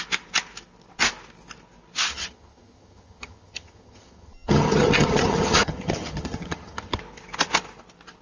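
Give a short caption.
Scattered light clicks and taps from a Dell laptop's plastic casing as it is handled and prised apart.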